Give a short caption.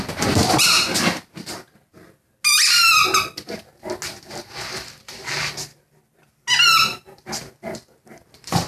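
A Great Dane puppy squeezing a squeaky toy in its jaws.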